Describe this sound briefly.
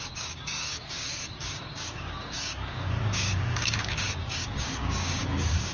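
Paint spraying in many short hissing bursts.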